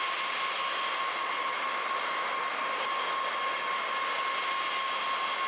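Boeing B-52 Stratofortress taxiing on its eight military JT3-family jet engines: a loud, steady jet whine with a strong high tone over an even rush of noise.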